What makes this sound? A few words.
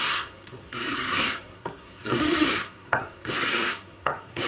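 hand sanding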